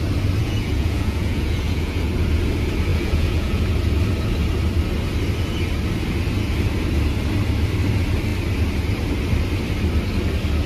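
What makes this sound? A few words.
farm machinery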